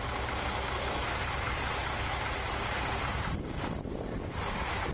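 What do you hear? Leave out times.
High-pressure water spray hissing against a semi-truck tractor over a steadily running engine.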